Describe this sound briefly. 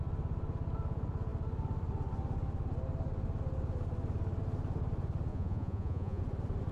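Royal Enfield Himalayan's single-cylinder engine running steadily as the motorcycle rides along. It has a rapid, even pulsing low note, heard from the rider's seat.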